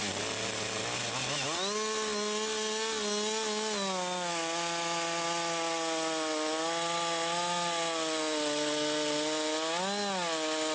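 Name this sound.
chainsaw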